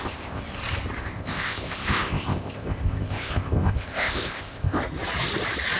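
Gusty wind buffeting the microphone over a steady low rumble from the barge's engine as it turns around on the water.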